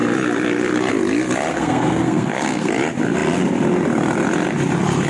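Motocross dirt bike engine revving, its pitch rising and falling as the throttle is worked.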